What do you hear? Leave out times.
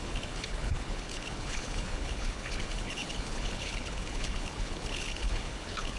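Water lapping faintly against a kayak hull, with scattered small clicks and ticks over a low rumble.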